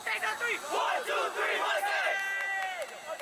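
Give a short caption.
A soccer team shouting together in a huddle cheer, many voices overlapping.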